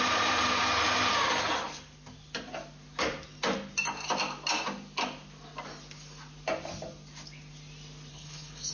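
Metal lathe running with a steady whine while a small steel part in its collet chuck is dressed with an abrasive pad; the machine stops about one and a half seconds in. A string of sharp metallic clicks and knocks follows as the collet nut is worked and the part is taken out, leaving only a faint low hum.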